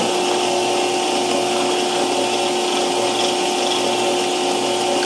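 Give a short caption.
Small metal lathe starting up after a few clicks.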